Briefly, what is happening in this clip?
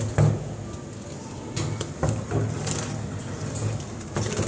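Wire cages rattling and clinking in irregular bursts as a hand works the door of a small wire carrier cage inside a larger welded-wire cage.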